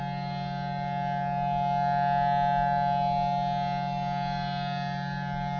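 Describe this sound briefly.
Federal Signal Thunderbolt 1000T rotating siren sounding a steady tone.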